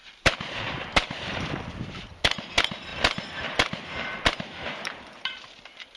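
Shotgun fired rapidly in a string, about seven shots over four seconds at uneven spacing, followed by fainter clicks and knocks.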